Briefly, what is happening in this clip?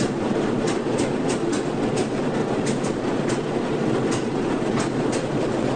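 Powerboat engine running at idle: a loud, steady rumble with many irregular sharp clicks.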